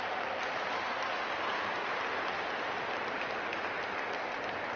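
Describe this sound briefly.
Small crowd applauding in an ice rink.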